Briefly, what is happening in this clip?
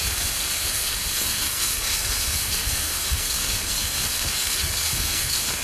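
Wind buffeting the microphone with an irregular low rumble, over a steady hiss of skis gliding on snow while being towed by a husky.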